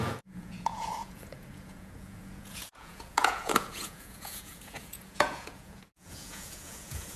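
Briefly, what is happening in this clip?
Sesame-coated beef slices sizzling as they pan-fry in oil, heard in several short stretches cut one after another.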